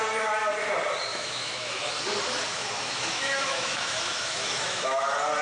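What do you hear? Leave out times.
Race commentary speech that the recogniser did not catch, over a steady hiss from electric RC buggies running on an indoor dirt track.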